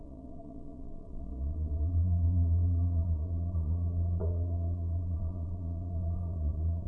Jūrmala, Latvia, chimneys support wire
contact mics and geophone on chimney's support wire